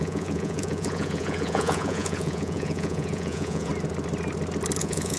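Outboard motor running steadily at slow trolling speed, an even low hum with a few faint short clicks over it.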